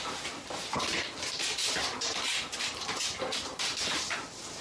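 A dog whimpering faintly in short, irregular bursts, with a louder bump about a second in.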